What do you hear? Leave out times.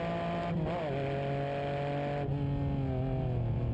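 Race car engine heard on board at racing speed, its pitch climbing steadily through each gear and falling sharply several times at gear changes and lifts off the throttle, over steady wind and road rush.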